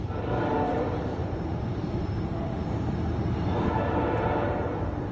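Approaching freight train's locomotive horn sounding two long blasts of a few pitches together, each about a second and a half, the second starting about three and a half seconds in, over a steady low rumble.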